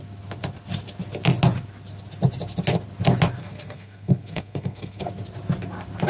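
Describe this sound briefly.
Hands peeling the worn rubber outsole off a sandal.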